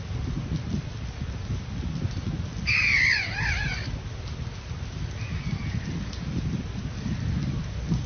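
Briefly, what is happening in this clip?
Outdoor lakeside ambience: a low, uneven rumble of wind and lapping water.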